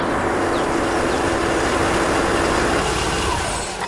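Mercedes-Benz C-Class saloon driving slowly along a dry dirt track, engine running steadily over the noise of its tyres on the dirt; the sound fades near the end.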